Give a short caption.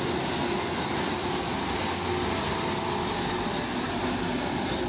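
Heavy diesel dump truck driving along a wet road.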